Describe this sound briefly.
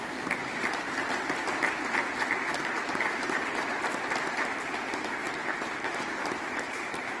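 Congregation applauding in a church, many hands clapping together.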